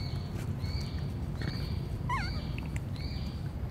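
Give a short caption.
An animal call repeated steadily.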